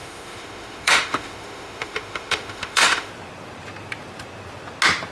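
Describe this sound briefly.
Plastic snap clips of a Lenovo ThinkPad Helix's back cover clicking loose as a pry tool is worked along the seam. The sharp clicks come at irregular intervals, a few of them louder snaps, with near quiet between.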